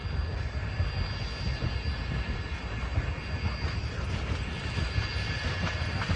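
Distant narrow-gauge steam train running toward the listener: a steady rumble of the train on the rails that grows slightly louder, with faint wheel ticks and hiss building near the end.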